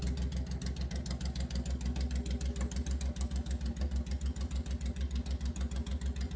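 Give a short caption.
Honda VTX 1800's V-twin engine idling through aftermarket Cobra exhaust pipes, with a steady pulsing beat.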